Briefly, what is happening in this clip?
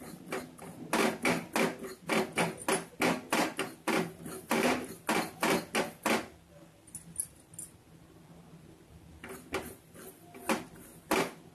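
Spatula scraping and clicking against a kadhai as poppy seeds are stirred and dry-roasted, in quick irregular strokes.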